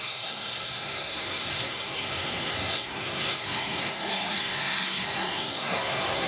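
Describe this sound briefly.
Sliding table panel saw running with a steady motor hum while its blade cuts through wood board.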